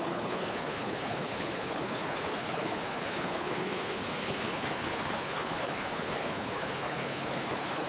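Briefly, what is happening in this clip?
Motorcycle engine under way with heavy wind rushing over the microphone.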